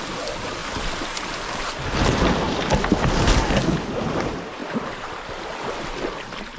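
Creek water rushing past a packraft as it is pushed through a narrow, willow-choked channel, with branches and leaves scraping and crackling against the raft and camera, loudest in the middle. Wind buffets the microphone.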